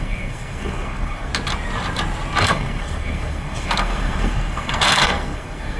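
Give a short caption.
A thin plastic polarizer film being handled over an LCD panel.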